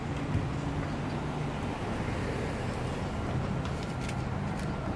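Steady street traffic noise, with the low hum of a motor vehicle's engine running close by that grows a little louder near the end.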